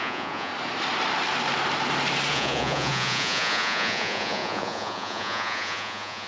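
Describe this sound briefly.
A motor vehicle passing by.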